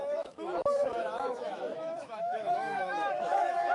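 Several men talking over one another in a tense, overlapping chatter, with a few short knocks about half a second to a second in.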